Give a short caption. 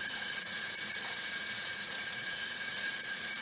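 Electric angle grinder with a cutting disc running and slicing slots into a firebrick: a steady high-pitched whine over a grinding hiss.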